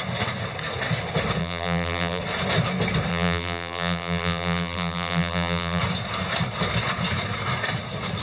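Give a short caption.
New Holland 68 small square baler running as it picks up and packs hay, a steady mechanical clatter with irregular knocks.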